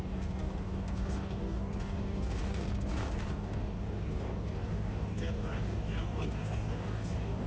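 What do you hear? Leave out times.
Engine and road noise of a vehicle driving on a paved road, heard from inside.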